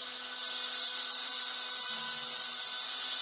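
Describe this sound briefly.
CNC router spindle running with a steady high whine as its bit carves a pattern into a white-surfaced board, with a lower tone underneath that repeatedly dips and rises as the cut goes on.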